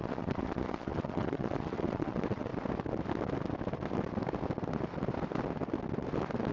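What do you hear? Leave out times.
Wind rushing and crackling on the microphone of a camera mounted on a moving motorcycle, mixed with road and engine noise at speed.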